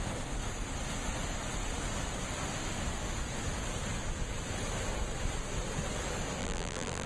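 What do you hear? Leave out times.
Rough ocean surf churning against rocks: a steady, heavy rush of whitewater with a deep rumble underneath.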